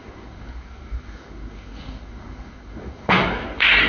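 A snooker shot: after a near-silent pause, the cue strikes the cue ball near the end, then the cue ball hits the red with a sharp click.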